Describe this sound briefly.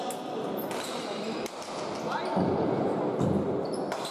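Hard pelota ball repeatedly striking the walls and floor of an indoor court during a rally, each hit a sharp knock ringing in the hall, over continuous spectator chatter.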